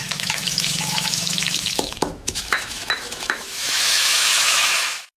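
Whole spices and chillies crackling and spitting as they fry in hot oil in an iron kadai. Then a few sharp knocks of a metal spatula on the pan. About four seconds in, water poured into the hot squid masala sets off a loud hiss that lasts over a second and cuts off suddenly.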